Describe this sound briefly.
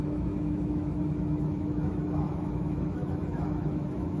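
Pillow fiber opening and filling machine running steadily with a constant hum.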